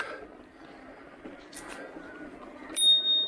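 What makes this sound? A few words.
bicycle bell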